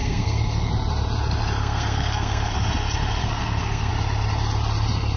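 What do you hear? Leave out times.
New Holland tractor engine running steadily under load as it drives a rotavator through the soil, with a low rumble throughout.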